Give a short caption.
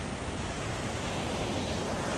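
A small waterfall and rapids rushing over granite rocks: a loud, steady roar of falling water.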